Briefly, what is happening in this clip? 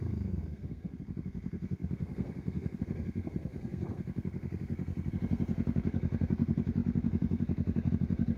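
Kawasaki Z300's parallel-twin engine revved at standstill through an FRK aftermarket slip-on exhaust.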